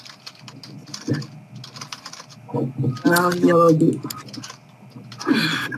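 Typing on a computer keyboard: a run of quick, light key clicks. A short stretch of voice interrupts it a little past the middle, and it is the loudest sound.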